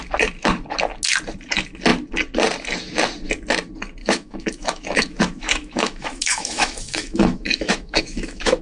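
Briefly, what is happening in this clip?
Close-miked crunching and chewing of crisp-battered Korean fried chicken.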